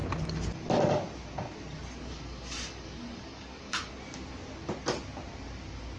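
A loud dull knock about half a second in, then a few short sharp clicks, fitting a mains plug being pushed into an extension outlet.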